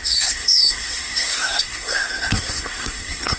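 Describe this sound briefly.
A dog whining in a series of short, pitched whimpers that slide up and down.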